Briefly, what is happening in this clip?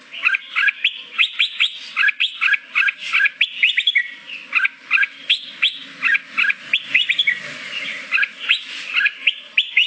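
Red-whiskered bulbul singing: quick runs of short, bright chirping notes in bursts, broken by short pauses between phrases.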